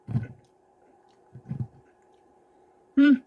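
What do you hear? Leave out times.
Hands working the cap of a small hot sauce bottle: scattered clicks, knocks and handling rustles.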